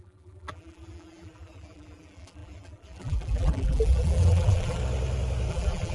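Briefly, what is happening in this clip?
A quiet low hum with a few light ticks.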